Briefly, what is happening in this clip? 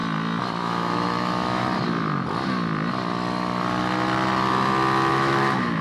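Motorcycle with an SND ZS190 190 cc single-cylinder engine being ridden hard. Its pitch climbs under acceleration and drops sharply at each gear change, over and over, about a dozen times.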